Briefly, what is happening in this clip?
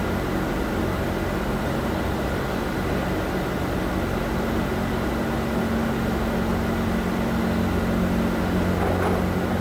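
Steady hum of factory machinery running.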